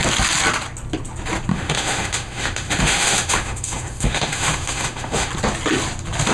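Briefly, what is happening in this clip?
A dog tearing apart and chewing a cardboard box.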